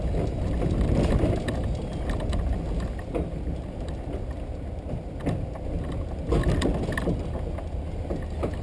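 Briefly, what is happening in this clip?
Boat on its trailer being towed slowly down a gravel road.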